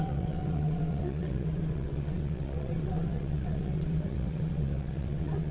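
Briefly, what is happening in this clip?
Steady low hum inside a moving RapidX (Namo Bharat) train carriage.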